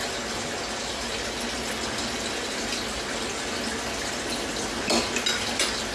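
A steady faint hiss in the room, then, about five seconds in, three quick sharp clinks of a metal fork against a white ceramic bowl as the fork is set down in it.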